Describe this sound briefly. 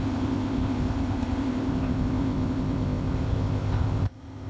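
A vehicle engine running steadily.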